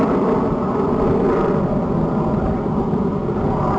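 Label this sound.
jet aircraft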